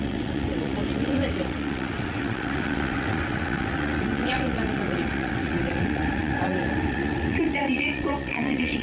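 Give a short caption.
Yongin EverLine light-metro train running on steel rails: a steady low rumble of wheels on track.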